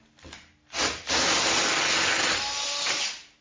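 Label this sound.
power tools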